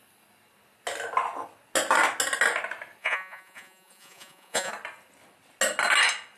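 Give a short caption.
A metal spoon scraping and knocking boiled rice out of a glass bowl into a steel pot of milk.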